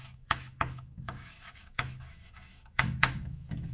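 Chalk writing on a blackboard: scratchy strokes broken by several sharp taps of the chalk against the board.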